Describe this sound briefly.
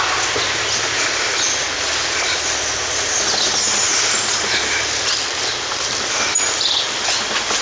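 Outdoor street ambience.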